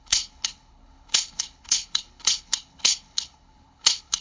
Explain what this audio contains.
Sound effects > Objects / House appliances
MECHClik-Blue Snowball Microphone, CU Cap Gun or Generic Nicholas Judy TDC
Cap gun clicks. Also useful for a generic 'click' sound.
click, foley, Blue-brand, generic, Blue-Snowball, gun, cap